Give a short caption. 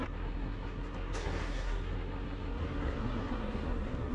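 Boat engine running steadily, a continuous low rumble with a faint hum.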